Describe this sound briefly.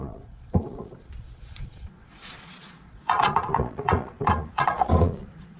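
Scraping, rubbing and clicking of a screwdriver and gloved hands working on a rusty cast iron Dutch oven lid.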